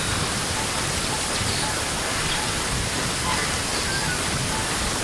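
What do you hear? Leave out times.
Waterfall cascading down rock slabs: a steady, even rushing of water. Birds call over it.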